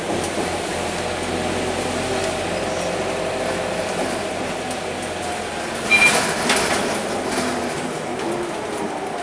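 Scania K230UB single-deck city bus heard from inside the cabin while driving, its engine and drivetrain running with a steady hum and a whine that drifts slowly in pitch. About six seconds in, and again near the end, a brief sharper sound with a high ringing tone rises above it.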